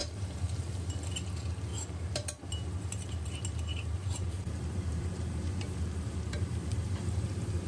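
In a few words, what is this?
frying garlic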